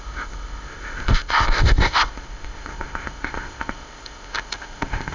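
Camera handling noise: a cluster of loud knocks and scrapes about a second in, lasting about a second, then scattered light taps.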